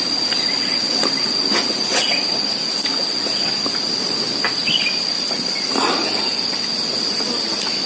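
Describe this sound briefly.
Cricket trilling as one steady high-pitched tone, with a few faint scattered clicks.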